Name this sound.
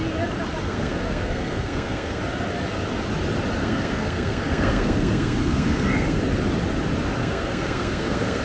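surf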